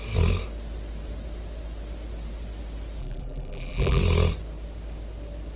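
American Staffordshire Terrier/pit bull snoring in his sleep: a short snore just after the start and a longer one about four seconds in, over a steady low hum.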